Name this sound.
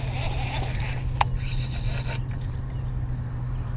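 fishing reel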